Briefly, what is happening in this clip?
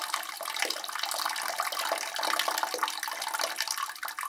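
A man urinating into a toilet bowl: a steady splashing stream into the water.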